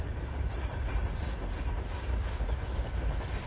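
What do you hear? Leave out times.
Long freight train on the broad-gauge LHS line rolling past.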